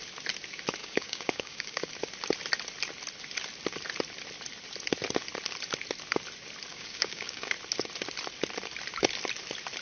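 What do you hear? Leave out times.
Steady rain, with many separate drops striking close by.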